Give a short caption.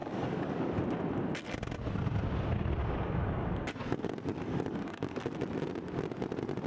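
Fireworks display: a dense, unbroken barrage of shell bursts, bangs and crackling.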